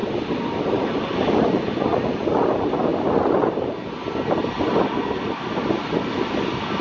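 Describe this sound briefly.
Boeing 777-300ER's GE90-115B turbofan engines running steadily at low taxi thrust as the airliner rolls slowly along the runway.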